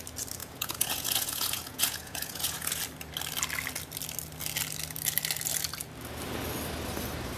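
Coffee poured from a stainless-steel thermos flask into a paper cup: a faint, uneven trickle and splash that stops about six seconds in, leaving a steady low room hum.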